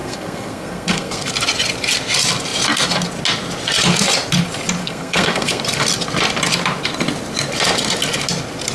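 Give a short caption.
Close handling of small plastic parts and wires: light clicks, taps and rustles as a circuit board and its wiring are fitted into the plastic chassis of a Teenage Engineering PO-80 Record Factory.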